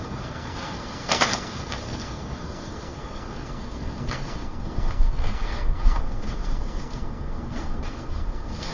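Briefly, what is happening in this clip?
Dry, dead banana fronds rustling and crackling as they are pulled and cut off the trunks, with a few sharp snaps spread through.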